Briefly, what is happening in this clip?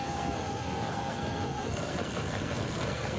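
Electric RC ground-effect vehicle, a winged 1/14-scale buggy with a brushed motor and a ducted fan, running over asphalt. A steady rushing noise is heard throughout.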